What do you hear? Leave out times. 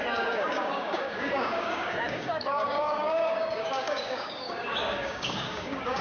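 A basketball bouncing on a hardwood gym floor during play, among indistinct voices of players and spectators, echoing in a large gym.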